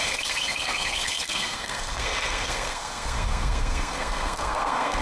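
NY strip steaks sizzling faintly on a hot charcoal grill grate as they are turned with tongs, with the sizzle growing louder near the end. Near the start a bird gives a quick trill of about eight short chirps.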